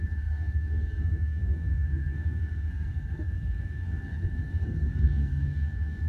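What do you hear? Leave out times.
Steady low rumble of a passenger train running along the track, heard inside the carriage, with a thin steady high whine over it and a few brief louder swells.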